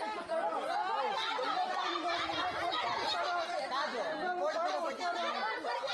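Several people talking over one another in a street quarrel, a dense tangle of overlapping voices.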